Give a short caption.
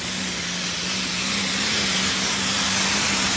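Pulling tractor's engine running flat out under the load of a weight-transfer sled.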